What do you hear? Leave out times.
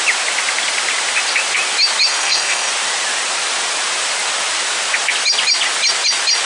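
Small songbirds singing in the background: several short phrases of rapidly repeated high notes.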